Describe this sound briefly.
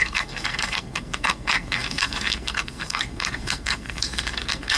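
4x4x4 Rubik's cube (Rubik's Revenge) being turned quickly by hand. The plastic layers make a rapid, irregular run of clicks and clacks as a corner-solving algorithm is worked through.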